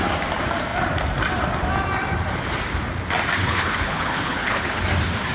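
Ice hockey rink during play: indistinct shouts and chatter from players and spectators over the scrape of skates on the ice, with a single sharp knock about three seconds in.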